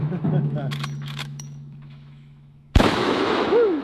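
Marlin 1894 Cowboy Limited lever-action rifle firing .44 Magnum: the echo of one shot dies away, the lever is worked with a quick run of metallic clacks about a second in, and a second sharp shot rings out about three seconds in, echoing off the surrounding woods.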